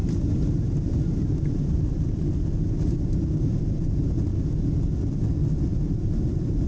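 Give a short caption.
Boeing 777-200LR's GE90 turbofan engines at takeoff thrust, heard from inside the cabin over the wing: a loud, steady deep rumble as the airliner lifts off and climbs away.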